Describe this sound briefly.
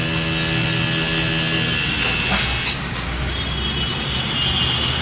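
Electric tattoo machine running with a steady buzzing hum as its needle fills in ink on artificial practice skin.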